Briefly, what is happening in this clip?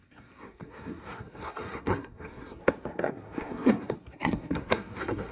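Cardboard toy box and a hard plastic toy car being handled: the box slides and scrapes, and the plastic clicks and knocks.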